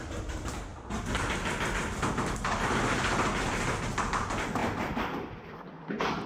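Rapid paintball fire echoing in an indoor arena: a dense run of quick thuds and taps from markers shooting and balls striking wooden walls, heaviest in the middle and easing off near the end.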